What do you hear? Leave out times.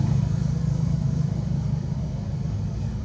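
Low, steady engine rumble of motor vehicles that swells and fades a few times, with a few faint sharp clicks.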